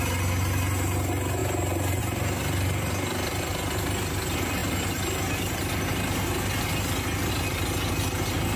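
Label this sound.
drilling rig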